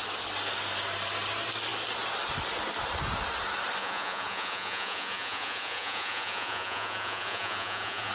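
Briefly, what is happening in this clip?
Upright vacuum cleaner running steadily on carpet, its motor giving a constant whooshing hum, with a few short knocks and rattles of debris being picked up.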